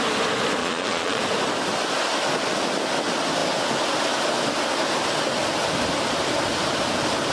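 Steady rushing of a shallow river running over rocks.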